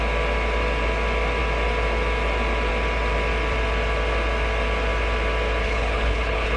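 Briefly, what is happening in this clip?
Steady electrical hum: a low mains drone under a buzz of many fixed higher tones, unchanging throughout.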